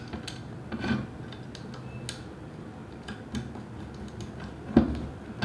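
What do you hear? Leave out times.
Light, irregular clicks and small knocks of a Flycam handheld stabiliser's top camera stage and its thumb screws being handled and screwed on by hand.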